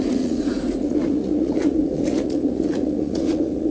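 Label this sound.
footsteps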